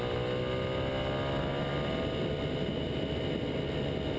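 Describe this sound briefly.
Kawasaki KLX250SF's single-cylinder engine through a Muzzy aftermarket exhaust, pulling along at road speed with a steady rush of wind.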